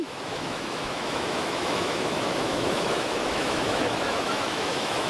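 Ocean surf breaking against a rocky shoreline and washing back, a steady rushing of waves.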